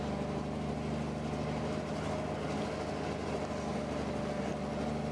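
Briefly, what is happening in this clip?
Diesel engine of a heavily loaded lorry running at a steady, unchanging pitch as the lorry comes slowly closer, getting slightly louder.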